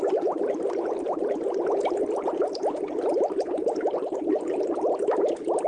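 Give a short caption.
Steady, dense, low bubbling of water that continues without a break.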